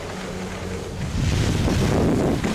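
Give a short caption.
Skiing on a groomed piste: a steady low mechanical hum over the hiss of skis on snow.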